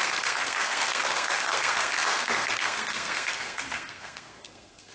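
Small crowd of about 150 applauding, dense clapping that thins and dies away about four seconds in.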